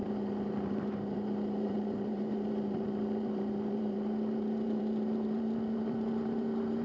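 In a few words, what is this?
motorcycle engine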